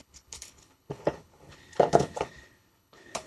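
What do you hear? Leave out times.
Clicks, taps and clatter of hands and tools working on an analog panel meter as it is opened up, in a few separate bursts.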